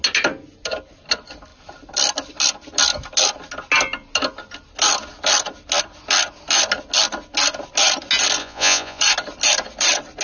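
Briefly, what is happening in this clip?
Ratcheting box-end wrench clicking as a new hex bolt is run down on a dozer track tensioner.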